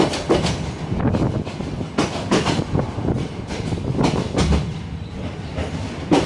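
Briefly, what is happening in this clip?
Moving passenger train heard from inside the carriage: wheels clacking over the rail joints in irregular knocks, with the carriage rattling and rumbling.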